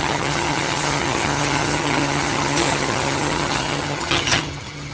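Blodgett commercial oven running with a steady rushing hum as its metal door is swung shut, closing with a knock about four and a half seconds in.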